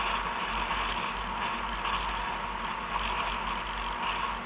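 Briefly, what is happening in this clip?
Steady driving noise of a car on an asphalt road.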